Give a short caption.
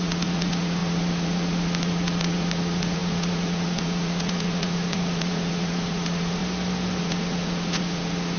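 Steady hiss with a strong electrical hum and scattered crackling clicks, the noise track of a transfer of old silent home-movie film.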